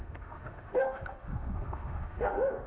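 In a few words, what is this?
kayak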